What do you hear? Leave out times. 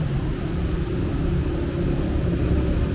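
City road traffic running steadily on the street beside the pavement.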